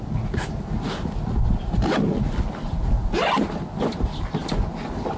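A series of short, scratchy rasps like a zipper being pulled, about seven of them at irregular intervals, the strongest near the middle.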